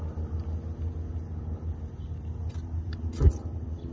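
Coleman Peak 1 liquid-fuel stove hissing faintly under pump pressure. About three and a half seconds in, a ferro rod is struck and the burner lights with one sharp burst on the first strike.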